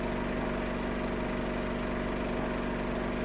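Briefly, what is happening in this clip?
A steady mechanical whirr with a constant hum beneath it, unchanging throughout.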